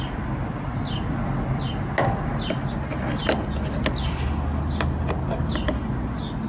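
Cured epoxy resin coasters being handled, clicking sharply against each other or the board a few times, the loudest about two seconds in.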